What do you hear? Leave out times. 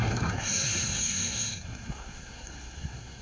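Scuba diver breathing through a regulator underwater.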